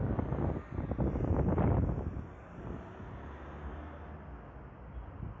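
Road traffic driving past on a brick-paved street, with wind buffeting the microphone loudly for the first two seconds, then a steadier, quieter traffic hum as a van passes close by.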